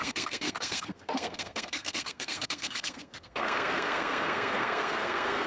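Cordless drill backing the tension rods out of a snare drum's lugs: a quick clatter of metal clicks and rattles for about three and a half seconds, then a steady rasping run of about three seconds that cuts off suddenly.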